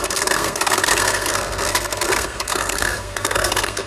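Hollow plastic draw balls clicking and rattling against one another and the glass bowl as one is picked out and handled: a dense run of small, sharp clicks.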